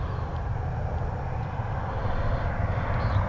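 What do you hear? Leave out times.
Outdoor ambience.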